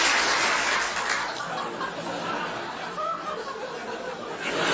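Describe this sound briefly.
A crowd of voices chattering and laughing together.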